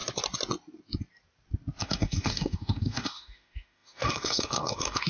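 Typing on a computer keyboard: quick runs of key clicks in three spells, with short pauses between them.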